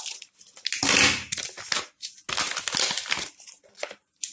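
Plastic packaging of a packet of Shilpkar clay crinkling as it is handled, in short irregular bursts, the loudest about a second in.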